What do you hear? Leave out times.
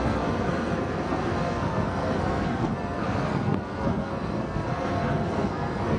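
Soviet 2TE116 two-section diesel locomotive running as it creeps forward slowly: its 16-cylinder diesel engines give a deep, steady rumble with a thin steady whine over it.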